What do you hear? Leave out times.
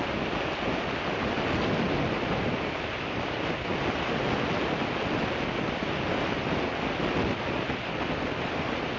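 Steady wind rushing over the microphone of a camera on a moving bicycle.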